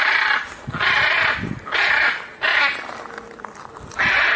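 Macaw squawking: five harsh, loud squawks of about half a second each, roughly a second apart.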